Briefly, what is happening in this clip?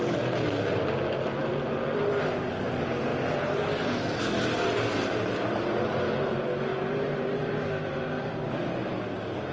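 Engines of stock cars racing around a dirt oval track, a steady drone. Several times the note swells and fades as cars pass by.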